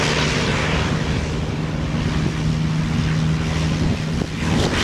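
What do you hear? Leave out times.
Piper PA-28's single piston engine and propeller at full takeoff power, a steady drone that grows louder as the plane rolls past.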